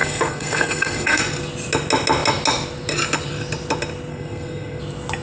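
Metal spoon scooping sugar from a glass bowl, clinking and scraping against the glass in a run of light taps during the first three seconds, then going quiet.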